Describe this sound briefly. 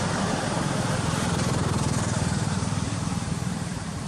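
A motor vehicle passing by.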